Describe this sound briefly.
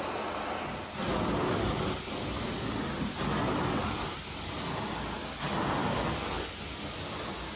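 Carpet-cleaning equipment running steadily.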